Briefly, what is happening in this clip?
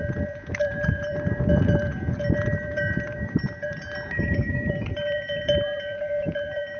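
Neck bells on walking Kankrej cattle ringing in a continuous jangle of several held tones, over uneven low rumbling noise.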